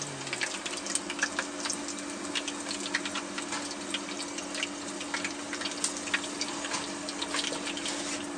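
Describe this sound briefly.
Chicken karaage deep-frying in a pot of oil: a steady sizzle full of small crackles and pops. A steady low hum runs underneath.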